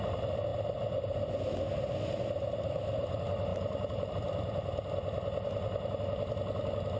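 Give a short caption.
A 2012 Harley-Davidson Fat Boy Lo's V-twin engine running steadily while the motorcycle rides at parade pace, heard from a camera mounted on the bike, with other motorcycles riding close by.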